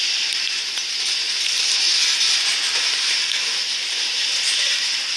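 Covered hopper cars of a freight grain train rolling past on steel wheels in rain: a steady high hiss with scattered sharp ticks and little low rumble.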